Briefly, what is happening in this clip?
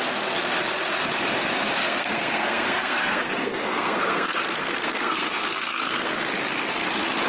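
Several racing kart engines running as the karts lap the circuit: a steady drone, with engine notes that come and go and rise and fall.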